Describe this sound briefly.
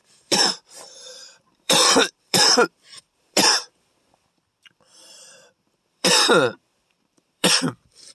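A man's coughing fit.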